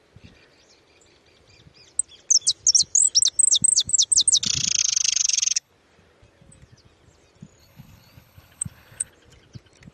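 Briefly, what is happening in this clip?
Young caged jilguero (finch) singing.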